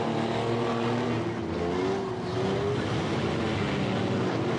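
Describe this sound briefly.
Several demolition derby minivans, trucks and SUVs with their engines revving hard together, pitch rising and falling as they drive and ram. Occasional sharp bangs of crumpling sheet metal are heard as the vehicles collide.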